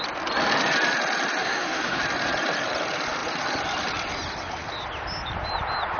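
Electric drive of a 1:5 scale RC Fennek armoured car running steadily as it drives over ploughed soil, with a few short high chirps near the end.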